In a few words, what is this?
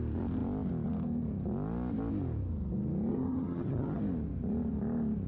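ATV engine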